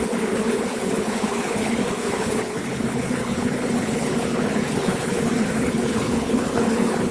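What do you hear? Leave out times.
Steady buzzing hum of honeybees at the hive entrance, many wings beating together, with a faint hiss beneath it.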